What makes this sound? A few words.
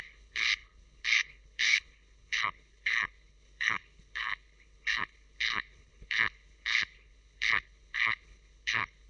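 animal call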